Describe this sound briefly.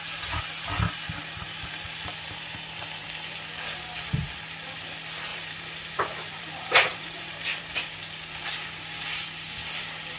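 Skipjack tuna cooking in spice paste in a pan, sizzling steadily as the last of the added water cooks off.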